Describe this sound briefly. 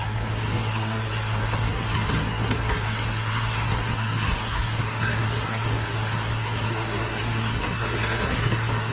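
Miniature amusement-park train running steadily along its track: a low, even engine drone under the rumble of the wheels on the rails, with a few sharp clicks.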